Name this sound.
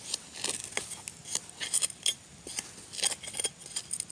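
pinpointer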